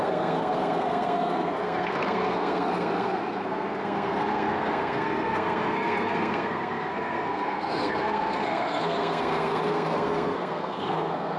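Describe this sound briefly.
Go-kart engine running hard.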